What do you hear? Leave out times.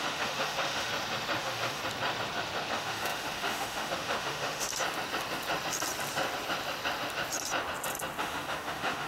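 Central Railroad of New Jersey No. 113, an 0-6-0 steam locomotive, approaching and working steam with a continuous hiss.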